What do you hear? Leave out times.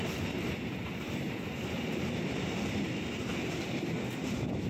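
A freight train passes close by at speed.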